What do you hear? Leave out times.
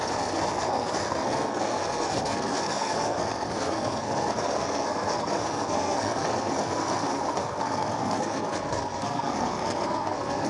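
Freefall airstream rushing over a skydiver's helmet camera microphone: a loud, steady wind roar.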